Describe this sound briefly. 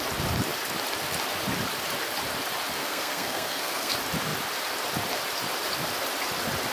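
Heavy rain falling steadily: a dense, even hiss of the downpour on the ground and vegetation.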